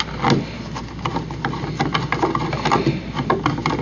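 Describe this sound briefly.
Screwdriver turning a screw into a light-switch cover plate.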